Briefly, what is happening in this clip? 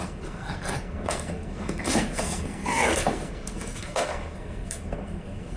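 Hands handling a battery charger's metal casing and circuit board: scattered clicks, taps and rubbing of parts and wires.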